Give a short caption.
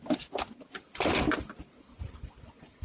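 Handling noise of wiring and plastic covers in a car's engine bay: a few short, irregular rustles and clicks.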